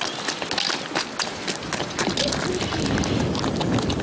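Footsteps crunching on loose stones and gravel, a quick uneven run of steps that thins out after about a second and a half.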